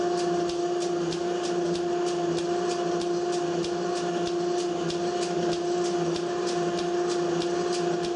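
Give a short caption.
Steptoe 14-inch metal shaper running, squaring up a steel block: a steady whine from its motor and drive, with a regular clicking as the ram strokes back and forth.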